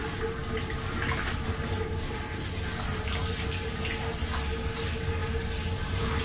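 Water spraying steadily from a handheld shower head onto a dog's wet coat, in a small shower stall.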